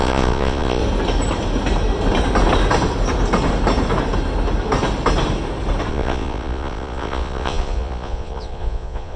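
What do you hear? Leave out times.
Freight train's tank cars and caboose rolling past over a road crossing, steel wheels clacking irregularly over the rail joints above a steady rumble.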